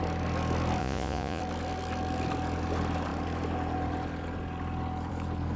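Small outboard kicker motor running steadily at trolling speed, a low hum with a thin whine on top, under wind and water noise.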